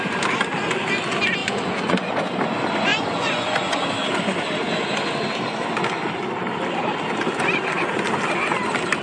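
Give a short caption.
Hard plastic wheels of a child's battery-powered ride-on toy Jeep rolling over asphalt, a steady rumble, with children's voices under it.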